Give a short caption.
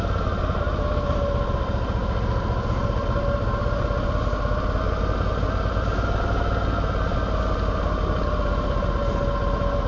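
Suzuki V-Strom motorcycle engine running steadily on the overrun, engine braking in first gear down a dirt-road descent, heard from the rider's seat.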